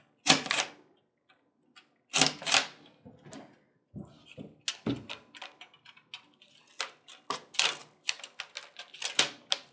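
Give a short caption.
Utility knife blade slicing through aluminum honeycomb core.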